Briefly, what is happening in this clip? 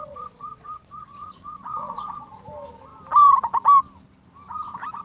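Zebra dove (perkutut) cooing.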